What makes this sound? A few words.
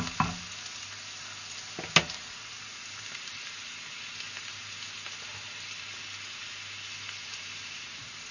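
frying pan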